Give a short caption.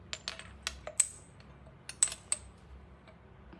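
A metal measuring spoon clinking against a glass spice jar while smoked paprika is scooped out.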